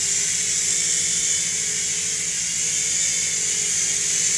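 Small electric RC helicopter's motors and rotor blades whirring steadily in flight, the motor tone wavering slightly with the throttle.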